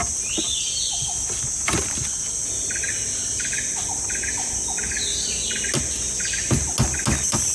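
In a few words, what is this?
knocking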